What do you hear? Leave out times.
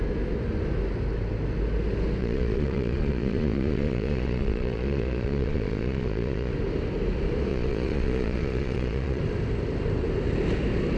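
Street traffic of cars and motorcycles heard from a moving electric scooter, under a steady low rumble of wind and road noise.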